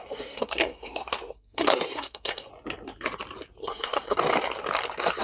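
Hands rummaging through small bolt hardware, a crunchy rustling clatter in several bursts that cuts off suddenly near the end.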